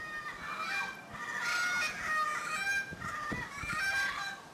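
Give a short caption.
Amazon parrots calling to keep in contact: a run of loud, repeated, honking calls that bend up and down in pitch, partly overlapping.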